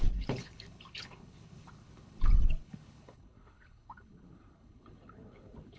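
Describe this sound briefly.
Water splashing and knocking around a small fishing boat.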